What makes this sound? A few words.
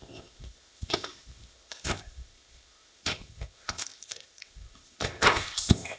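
slime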